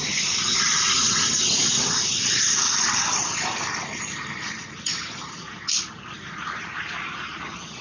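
Steady high hiss of outdoor background noise that swells and then fades, with two sharp clicks about a second apart in the second half, the later one louder.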